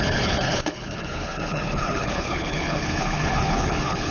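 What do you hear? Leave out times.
Onboard sound of the Forze hydrogen-electric race car at speed: the electric drivetrain whines over wind and road noise.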